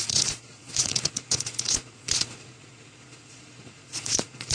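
Scattered light clicks and taps of a hard drive and its unscrewed controller circuit board being handled on a tabletop, in small clusters, the sharpest about four seconds in, over a faint steady hum.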